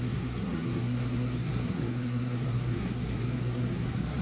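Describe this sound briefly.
Steady drone of a Cessna 402C's twin turbocharged six-cylinder piston engines and propellers, heard inside the cabin, with a strong low hum that holds at a constant pitch.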